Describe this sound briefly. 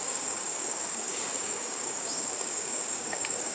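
Steady high-pitched drone of insects.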